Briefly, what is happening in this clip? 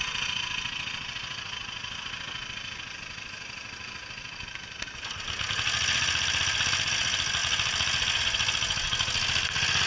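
Small stationary engine on a bamboo train's platform idling.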